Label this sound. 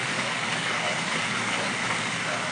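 rain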